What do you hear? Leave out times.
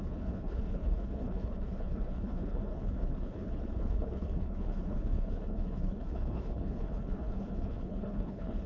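Steady low rumble of a car being driven.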